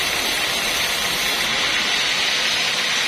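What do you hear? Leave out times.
Band sawmill running and ripping through an old kayu jawa log, a loud, steady hissing whine from the blade and motor.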